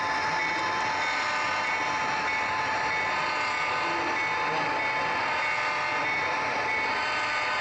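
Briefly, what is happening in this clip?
HO scale model train running along the track, heard from a camera riding on it: a steady rolling noise with a constant whine.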